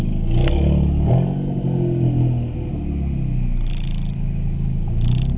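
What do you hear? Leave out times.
Turbocharged Ford Fiesta ST engine heard from inside the cabin while driving, its note rising and falling as it pulls through the revs and eases off. Several short hisses come between the pulls.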